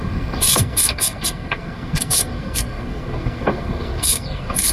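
Hand wrench and socket working the bolts of a pickup's front wheel hub: about a dozen short, sharp metallic clicks and clinks at irregular intervals, most bunched in the first three seconds.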